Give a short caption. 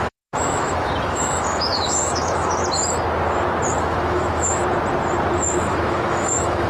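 Short, high-pitched chirps from young wrens at the nest box, coming in scattered groups over a steady background rush of noise.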